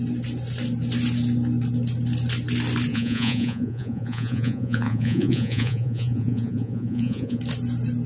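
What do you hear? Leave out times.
Chocolate-bar wrapper crinkling as it is opened by hand, in a string of irregular crackles.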